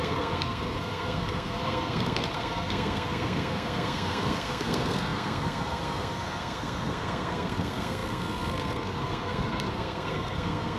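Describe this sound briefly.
Steady rush of wind and road noise from a road bike riding at about 40 km/h, picked up by a bike-mounted action camera's microphone.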